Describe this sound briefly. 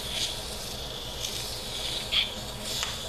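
Fine 600-grit sandpaper rubbing against a maple burl sphere spinning on a wood lathe.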